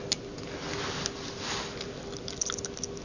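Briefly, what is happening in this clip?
Fingers handling small 3D-printed polycarbonate–carbon fiber idler parts and a small screw: soft rustling and light plastic clicks.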